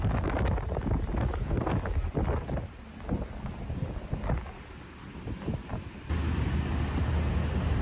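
Hurricane-force wind buffeting the microphone in rumbling, crackling gusts over storm-surge waves washing across a flooded lot; the gusts ease about two and a half seconds in. About six and a half seconds in it gives way to a steady rush of wind over flowing floodwater.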